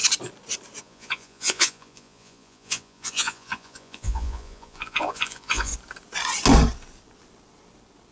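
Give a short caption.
Zhiyun Smooth 5S smartphone gimbal being handled and folded: scattered clicks, taps and light scrapes from its arms and joints.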